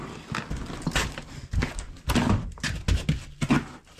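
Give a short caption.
Old carpet being ripped up off a bus's wooden floor.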